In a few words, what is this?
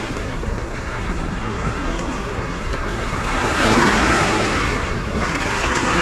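waves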